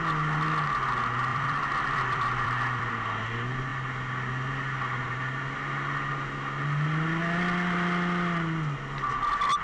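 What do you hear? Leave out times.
Nissan 350Z's V6 engine heard from inside the cabin, revs rising and falling again and again through drifts, over a steady squeal of tyres sliding on the wet tarmac.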